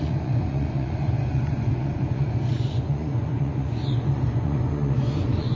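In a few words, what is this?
train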